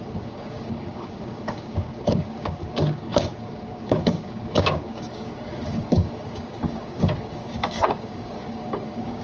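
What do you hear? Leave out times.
Lamb carcass being handled and cut on a plastic cutting board: scattered knocks and thuds over a steady low hum.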